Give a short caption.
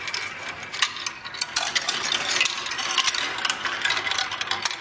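A short ding that fades out.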